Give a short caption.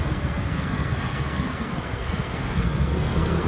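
City street traffic.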